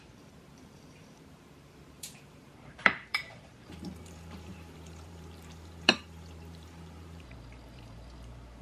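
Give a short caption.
Kitchen clatter of a spatula and frying pan knocking against a ceramic bowl as stir-fried udon noodles are scraped out of the pan.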